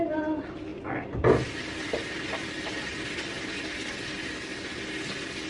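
Tap water running steadily into a sink, turned on about a second in with a short bump.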